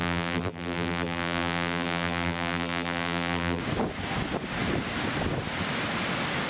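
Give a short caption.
Mountain waterfall cascading down a rocky gully: a steady rush of falling water, with wind on the microphone.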